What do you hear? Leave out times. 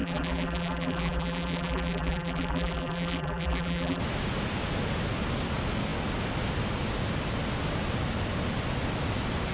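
Augrabies Falls on the Orange River in flood, a huge volume of water pouring into the gorge with a loud, steady rush that does not let up.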